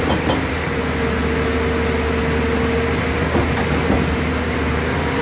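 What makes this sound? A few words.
hydraulic breaker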